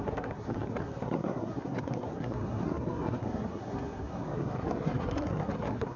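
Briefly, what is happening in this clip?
Steady wind rush and buffeting on the microphone from a moving car, with road noise under it and frequent brief flutters.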